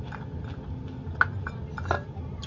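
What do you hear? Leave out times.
A person eating with the hands: soft chewing and the light clink and knock of plates and a bowl on a stone counter.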